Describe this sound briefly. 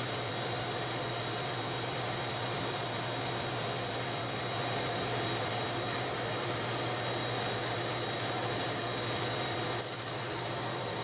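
A shop vac switches on abruptly and runs loud and steady with a high whine. The homemade drum sander's electric motor and sanding drum run with it while a board is fed under the drum.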